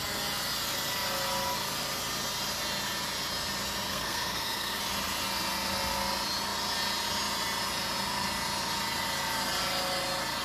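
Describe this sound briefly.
Lucas Mill swing-blade portable sawmill cutting along a log: its petrol engine runs at a steady speed while the circular blade saws through the wood, a loud, unbroken sound with a faint steady whine in it.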